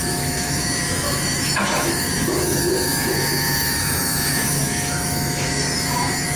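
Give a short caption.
Cordless dog clippers running steadily with a buzzing hum as they trim a Scottish terrier's throat and chest.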